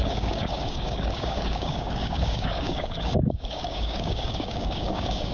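Seawater rushing and churning around a GoPro in its waterproof housing while surfing, a steady muffled wash with a brief drop-out about three seconds in.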